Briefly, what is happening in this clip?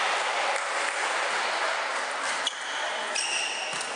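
Volleyball rally in a sports hall.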